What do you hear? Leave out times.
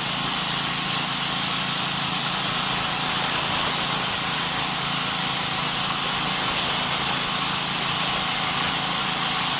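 Troy-Bilt 2200 psi pressure washer running steadily, its oscillating-tip water jet spraying against concrete with a constant hiss.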